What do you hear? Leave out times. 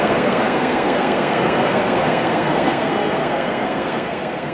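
Steady rushing drone of an airliner's cabin noise.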